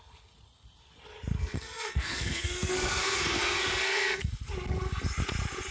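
A 12-volt winch motor driving a homemade electric bicycle, running with a steady low whine under way. From about a second in there is rumbling and buffeting on the microphone, and a loud rushing hiss, loudest from about one and a half to four seconds in.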